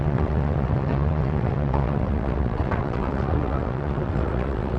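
Engine of an abra water taxi running with a steady low drone.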